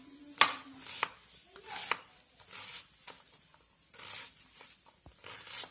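Kitchen knife chopping a red onion finely on a plastic cutting board: irregular sharp knocks of the blade against the board, the loudest about half a second in, with softer slicing strokes between.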